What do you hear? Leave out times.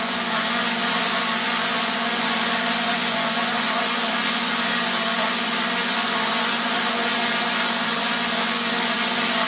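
Quadcopter's four Sunnysky X2212 980Kv brushless motors running at a steady part throttle, drawing about 10 amps: an even, unchanging motor whine with a strong low hum under it.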